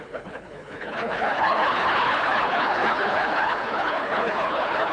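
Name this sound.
audience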